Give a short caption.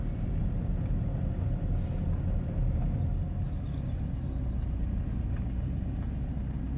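Car driving slowly along a rough farm track, heard from inside the cabin: a steady low rumble of engine and tyres.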